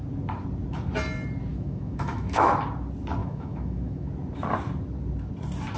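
Kitchen knife cutting flat beans on a plastic cutting board: a few separate knocks of the blade on the board, the loudest nearly two and a half seconds in.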